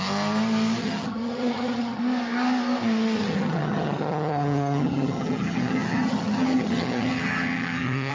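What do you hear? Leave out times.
Rally car engines driven hard through a tight bend one after another. The revs rise and fall repeatedly as each car brakes, changes gear and accelerates away.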